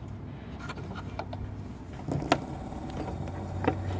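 A phonograph being readied to play a 78 rpm shellac record: a low hum under a few faint clicks and taps, with three sharper clicks in the second half, the first of them the loudest.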